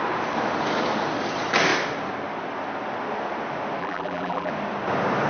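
A metal-framed sliding window slammed shut, one sharp bang about one and a half seconds in.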